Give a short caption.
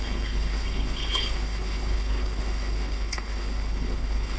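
Four sharp computer mouse clicks at uneven intervals over a steady low hum and faint hiss.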